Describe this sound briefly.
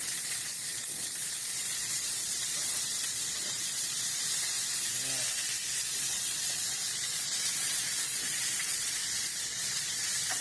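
Bone-in beef chunks searing in hot oil in a pan, a steady sizzle.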